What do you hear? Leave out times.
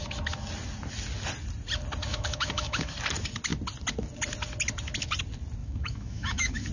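Fresh resinous polypore brackets being cut and pried off a log bark with a knife and gloved hands: a busy run of small crackles, scrapes and squeaks.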